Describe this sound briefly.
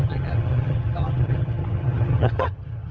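Golf cart driving along: a steady low drone with a haze of running noise, and brief bits of people's voices over it.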